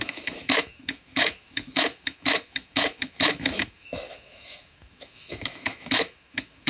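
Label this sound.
film camera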